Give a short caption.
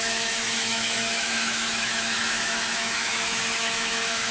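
Thermwood five-axis CNC router running, its spindle and carbide cutter machining a polyethylene part. It makes a steady hiss over several steady hums and whines.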